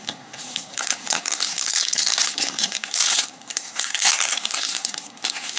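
A trading card pack wrapper being torn open and crinkled by hand: a run of dense crackling rustles, loudest about two and three seconds in.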